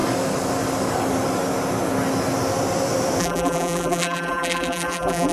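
Freedom CNC router running: a steady spindle whine, joined for most of the time by a louder rushing mechanical noise that stops abruptly near the end.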